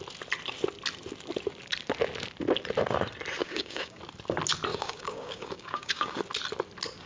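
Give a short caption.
Close-miked eating sounds: chewing mouthfuls of braised beef bone marrow.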